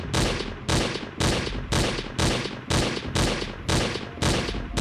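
A rapid series of loud, sharp bangs, about two a second, each with a short ringing tail, over a steady low rumble.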